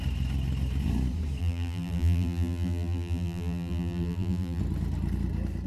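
Classic car's engine running at low revs with a deep, steady note as the car pulls slowly away. The sound drops out abruptly near the end.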